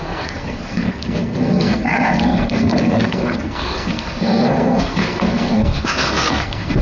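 Bulldog puppy chewing kibble, with scattered short crunching clicks, and a low drawn-out vocal sound from her through the middle.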